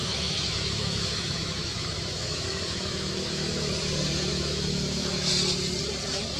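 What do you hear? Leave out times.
Steady low hum of a motor vehicle engine running, under a continuous hiss.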